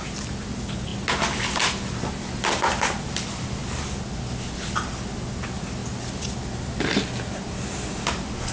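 Light clicks and knocks of embroidery floss and plastic storage bins being handled: a couple of taps, a quick cluster about two and a half seconds in, and one more near the end, over a steady low hum.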